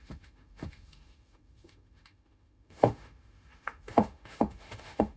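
Straps and buckles of Dr. Martens Voss Quad platform sandals being fastened by hand: a handful of short clicks and taps, one about a second in and a quick cluster of five or six in the second half.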